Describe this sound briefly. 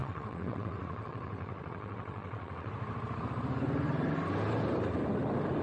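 Motorcycle engine running at low speed, its revs rising and falling during slow manoeuvres.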